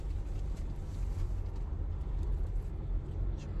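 Car cabin noise while driving on a concrete toll road: a steady low rumble of tyres and engine heard from inside the car.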